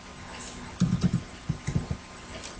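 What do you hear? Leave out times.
Typing on a computer keyboard in short, irregular bursts of key clicks, with brief pauses between them.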